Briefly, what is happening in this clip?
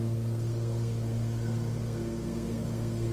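Toro Grandstand HDX stand-on mower's engine running steadily under load while mowing grass, a loud low hum that dips briefly a few times.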